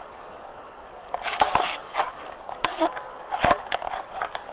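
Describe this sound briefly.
Handling noise picked up by the dashcam's own built-in microphone: fingers touching and turning the camera at its lens, making a run of sharp clicks and knocks over a steady hiss.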